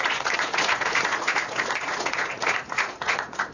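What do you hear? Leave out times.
Audience applauding.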